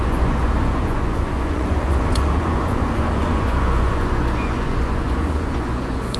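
Steady low rumble of a car driving, road and engine noise with no speech over it, and a couple of faint ticks.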